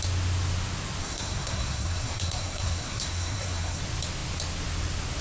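Computer mouse and keyboard clicks: about a dozen sharp, irregularly spaced ticks while values are entered in software, over a low steady hum.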